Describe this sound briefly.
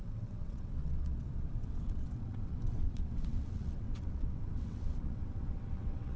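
Cabin noise of a Toyota Auris Hybrid Touring Sports on the move.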